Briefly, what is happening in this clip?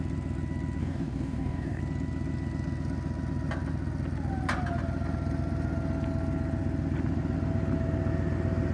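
The Chevrolet 3500 pickup's engine runs steadily while the sprayer's boom is folded up, with a thin whine over the engine noise.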